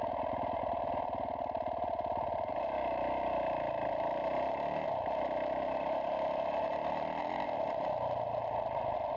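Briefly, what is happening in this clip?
Yamaha YZ450F four-stroke single-cylinder dirt bike engine running steadily under way, mixed with wind rush on the bike-mounted camera.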